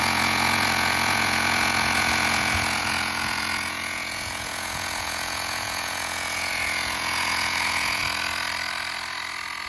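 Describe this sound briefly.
Xiaomi Mi Air Compressor 1S, a small battery-powered electric tyre pump, running steadily as it inflates a bicycle tyre through its hose, with a continuous motor-and-compressor drone.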